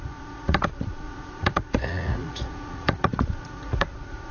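Computer mouse clicking: a handful of short, sharp clicks at irregular intervals as blocks are selected and connected, over a steady faint electrical whine of several tones.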